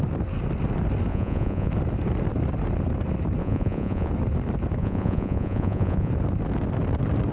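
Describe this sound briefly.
Wind buffeting the microphone of a bike-mounted camera over the steady rolling noise of a Maxxis Minion DHRII 29x2.6 mountain-bike tyre on gravel.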